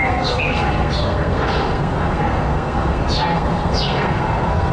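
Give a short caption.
Songbirds chirping.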